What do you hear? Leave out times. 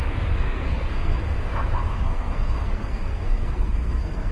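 Distant jet engine rumble of a departing Boeing 777-300 climbing away, deep and steady and slowly fading.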